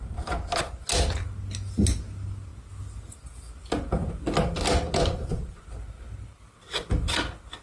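Metal transmission cooler lines clicking and knocking against their fitting block held in a bench vise as they are handled and fitted, in scattered sharp clicks with a few louder knocks, over a faint steady low hum.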